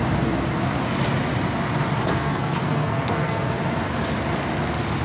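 Steady road-traffic noise, with a few light clicks.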